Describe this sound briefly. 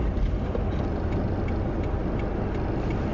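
Car cabin noise while driving.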